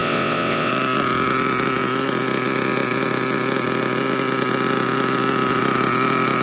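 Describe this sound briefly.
Novarossi Bonito 21-size seven-port nitro engine idling steadily and very rich during break-in, still running cool.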